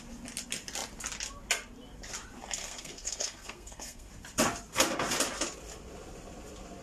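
Scattered small knocks, clicks and rustles of kitchen items being handled and set down, with two louder knocks about four and a half and five seconds in.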